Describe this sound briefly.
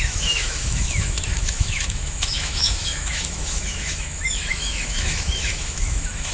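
Small birds chirping and twittering in short calls throughout, over a low steady rumble.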